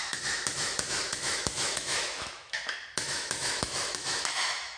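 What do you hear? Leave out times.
A small sledge hammer beats on a steel cold chisel, chipping travertine tile off a concrete subfloor.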